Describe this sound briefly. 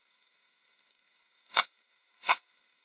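Computer mouse clicks: five short, sharp clicks at uneven intervals, two of them in quick pairs, with dead silence between.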